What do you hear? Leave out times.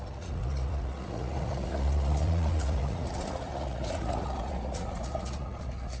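Pickup truck engine running at low speed as it manoeuvres, its pitch shifting.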